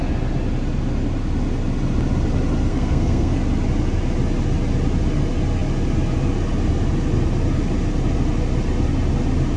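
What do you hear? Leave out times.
Tracked excavator's diesel engine running steadily as it hoists an overturned tractor by a strap, a low even drone.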